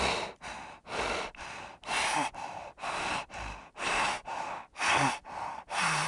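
Spotted hyena breathing heavily and rhythmically, a loud breath about once a second with a softer one between, some carrying a short low grunt.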